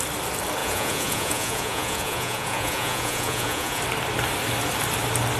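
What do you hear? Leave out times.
Battered potato balls deep-frying in hot oil over a medium-high gas flame: a steady sizzle with fine, constant crackling.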